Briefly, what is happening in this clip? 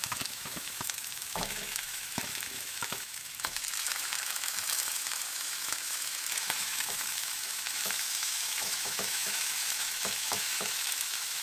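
Rice and vegetables sizzling in a hot nonstick frying pan while being stirred with a silicone spatula, which clicks and taps against the pan.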